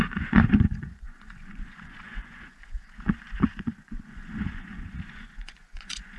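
Rustling and low thumps of someone moving on a grassy bank and handling a fishing rod, with a few sharp clicks about three and a half seconds in and a faint steady hiss behind.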